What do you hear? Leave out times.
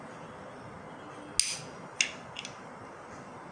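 Sharp metallic clicks from a Zippo-style flip-top lighter being handled, a handful of them.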